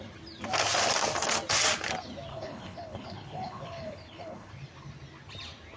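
A sheet of a printed exam paper being turned over, a papery rustle and flap lasting about a second and a half. Faint birds chirp in the background.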